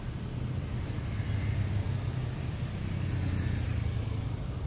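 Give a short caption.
Motor vehicle engines running close by on a city street.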